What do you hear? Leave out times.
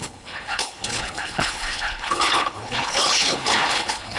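A sledgehammer striking red-hot leaf-spring steel on a steel post anvil while it is forged into a long knife blade.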